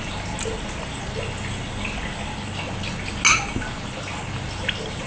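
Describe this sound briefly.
Wooden chopsticks handling a dumpling over glass sauce bowls.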